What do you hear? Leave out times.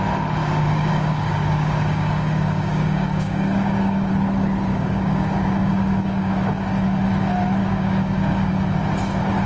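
Bucyrus-Erie 30-B pull shovel running steadily while it digs.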